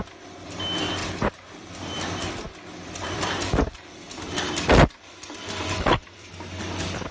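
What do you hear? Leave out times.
Automatic plastic zipper bag making machine running.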